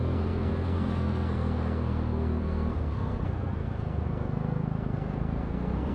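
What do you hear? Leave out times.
Go-kart engine running hard, heard from the driver's seat, its pitch rising and falling over and over as the kart accelerates down the straights and slows into the corners.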